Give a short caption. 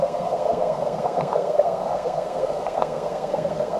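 Muffled, steady rush of stream water heard from underwater, with a few faint clicks.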